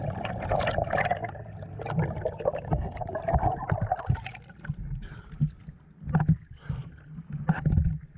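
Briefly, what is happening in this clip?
Muffled underwater sound from a diving action camera.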